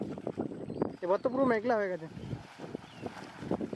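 Splashing and sloshing of river water as a person wades through it, with a voice calling out in the middle.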